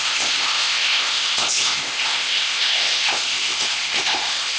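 Boiled noodles sizzling in a hot iron kadai as a steel spatula tosses them, with several scrapes and clinks of the spatula against the pan.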